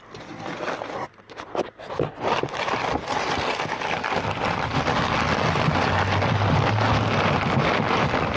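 Crumpled newspaper packing rustling and crackling as a hand digs through a cardboard box, light and scattered at first, then dense and continuous from about two seconds in.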